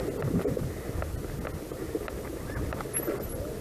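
Mountain bike rolling over bumpy grass, with a low rumble of tyres and wind on the camera microphone. The bike rattles with sharp clicks about every half second to second.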